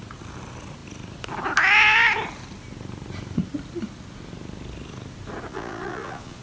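Domestic cat purring steadily, with a loud meow about two seconds in and a softer meow about six seconds in.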